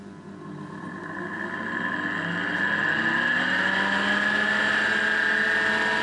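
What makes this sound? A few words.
cooling fan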